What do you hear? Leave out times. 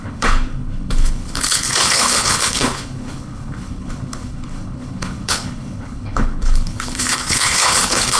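Hockey card pack wrappers crinkling and tearing as packs are opened by hand, in three bursts of rustling.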